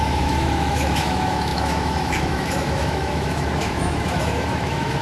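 A vehicle engine running steadily: a low hum with a steady whine over it and a few faint clicks.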